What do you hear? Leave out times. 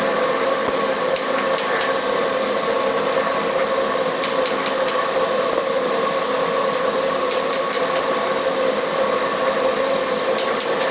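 Klopp metal shaper running steadily, its drive humming as the ram strokes back and forth, with a few faint ticks scattered through. The single-point tool is taking a very light skim cut across the flat of a Wilton bullet vise, only just catching the high end.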